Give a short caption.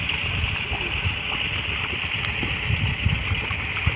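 Wet mud sloshing as a long-handled hoe is dragged through a flooded rice seedbed, under a steady high hiss.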